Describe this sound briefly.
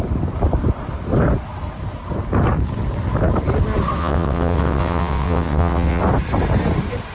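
InterCity train hauled by an electric locomotive passing through the station, with a loud, uneven rumble and clatter of wheels on the rails. Wind buffets the microphone.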